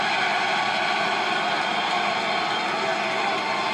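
Large arena crowd making a steady roar of noise, heard through a TV speaker.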